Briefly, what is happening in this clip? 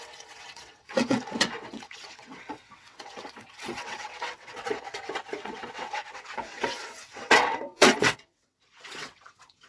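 Water poured in a thin stream from a metal kettle over hands and into a metal tray, in two long pours.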